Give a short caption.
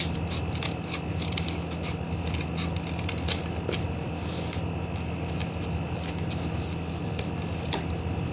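Scissors snipping through corrugated cardboard in a long run of irregular cuts with sharp clicks, over a steady low hum.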